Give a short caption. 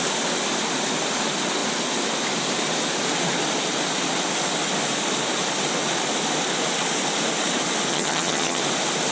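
Small waterfall pouring into a deep plunge pool on a mountain stream: a steady, even rush of falling water.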